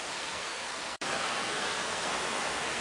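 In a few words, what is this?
stream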